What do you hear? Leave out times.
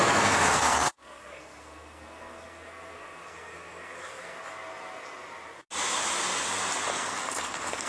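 Road traffic: cars driving past on a busy road, with one engine rising in pitch as it accelerates.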